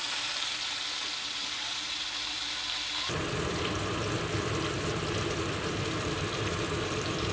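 Fish pieces sizzling as they shallow-fry in oil in a nonstick frying pan, a steady hiss. The sound grows fuller and lower about three seconds in and cuts off suddenly near the end.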